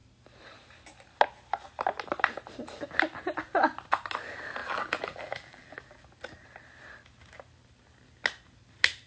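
A foil lid being peeled and crinkled off a small plastic cup. A dense run of crackling and sharp clicks fills the first half, then a few single snaps come near the end.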